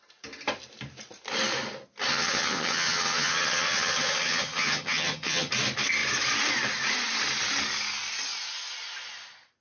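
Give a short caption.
Clatter of steel bolts being handled on a steel plate.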